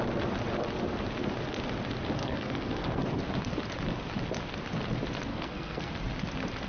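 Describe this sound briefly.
Steady rain with rolling thunder.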